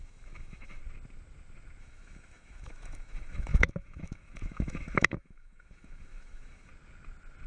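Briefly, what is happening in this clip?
Mountain bike riding down a dirt trail, heard from an action camera on the bike: a steady rumble of tyres and wind with knocks and rattles as the bike hits bumps.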